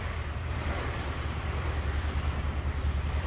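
A small sailboat's inboard engine running steadily with a low, even throb as the boat motors along. Water rushing past the hull and wind on the microphone add a steady hiss.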